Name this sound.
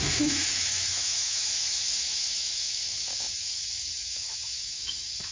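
air tool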